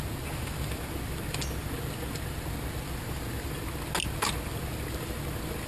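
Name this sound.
boat hull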